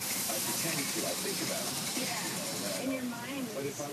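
Flip-dot display's dots flipping in a rapid sweep, a faint hissing rattle that starts just after the beginning and stops abruptly about three seconds in. The display is cycling at a speed fast enough to be usable.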